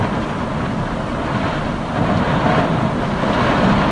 Arizona Regen Leinenknarren
Shot in the bunk of a motorboat at night in the rain. The rain rushes, the ropes creak, the boat hits the jetty once
boat, bunk, rope, rain, field-recording, water